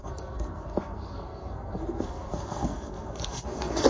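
Cardboard box being handled and opened: faint scrapes and light knocks, busier and louder near the end, over a steady low rumble.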